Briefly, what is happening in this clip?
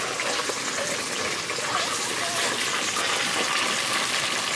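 Pot of liquid cooking over a small wood fire: a steady sizzling hiss.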